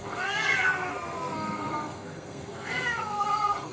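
Two domestic cats in a standoff, yowling: a long drawn-out yowl that rises then slides down, then a second, shorter one about a second later. It is the threatening yowl of cats squaring up to fight.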